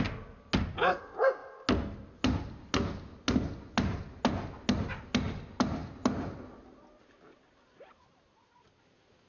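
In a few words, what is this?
hammer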